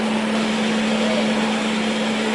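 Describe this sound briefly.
A machine running steadily, a constant hum over an even rushing noise, with no change in pitch or level.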